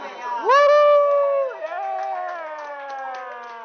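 A person's loud whoop. The voice jumps up in pitch a little under a second in, holds for about a second, then trails slowly down in pitch for a couple of seconds.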